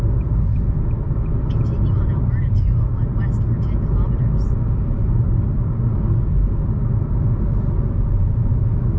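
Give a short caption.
Steady low drone of engine and tyre noise inside a car's cabin, cruising at highway speed.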